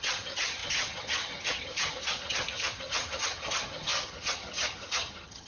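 Chef's knife slicing through a bundle of spring onions and tapping down on a wooden cutting board in a steady rhythm, about three strokes a second.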